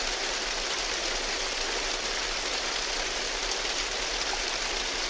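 Steady, even rain-like hiss with no change in level.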